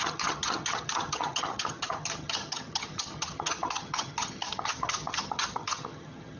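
Spring coil whisk beating egg yolks in a bowl by hand: fast, even clacking strokes of the wire coil against the bowl, about five a second, stopping about five and a half seconds in, with one more click near the end. The yolks are being beaten until light yellow.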